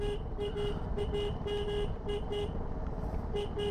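Motorcycle on the move, its engine and heavy wind noise on the mic, with the horn tapped in a quick irregular string of short beeps. The beeps pause for about a second before two more near the end.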